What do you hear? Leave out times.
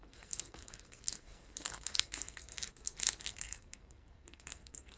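Foil chocolate wrappers crinkling and tearing as individual chocolates are unwrapped by hand, in scattered short rustles and crackles.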